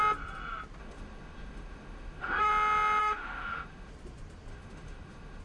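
Virginia-class submarine's dive alarm sounding over the ship's announcing system: the end of one blast, then a second blast of about a second about two seconds in, each with a short echo. The two blasts signal that the boat is submerging.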